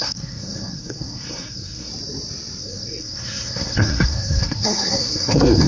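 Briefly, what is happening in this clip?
A steady high-pitched insect chorus runs throughout.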